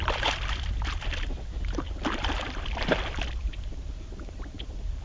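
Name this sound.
fish splashing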